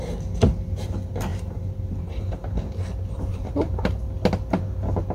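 Light handling noise: scattered soft taps and clicks of plastic pots and potting gear being moved, over a steady low hum.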